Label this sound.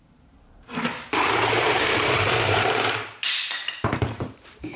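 power tool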